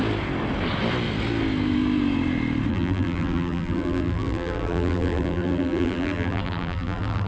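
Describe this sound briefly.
Motocross bike engine ridden hard, its pitch rising and dropping again and again as the throttle opens and closes around the track. Heard from a camera on the bike itself, with rough wind and track noise under the engine.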